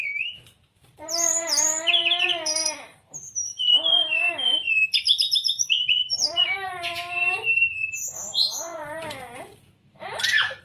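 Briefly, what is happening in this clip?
Brown-chested jungle flycatcher singing in bursts of quick, high chirps, trills and down-slurred whistles.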